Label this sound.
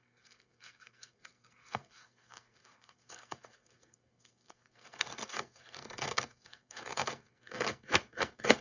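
packaging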